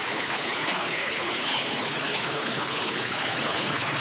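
Steady street traffic noise that grows a little louder, with a couple of faint clicks about half a second and half a second in.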